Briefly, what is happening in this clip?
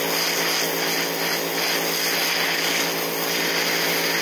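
Electric pressure washer running steadily, its motor and pump humming under the hiss of a 0-degree water jet blasting a deer hide on a wooden board. The hiss swells and fades as the jet is moved over the hide.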